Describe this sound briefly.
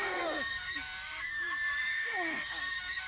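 Agitated voices.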